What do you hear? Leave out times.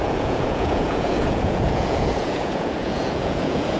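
Waves washing and foaming against jetty rocks just below.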